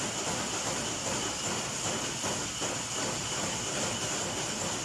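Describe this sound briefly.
Stamping-press line of mechanical punch presses and strip feeders running: a steady, dense machinery din with a high whine through it and no distinct single strokes standing out.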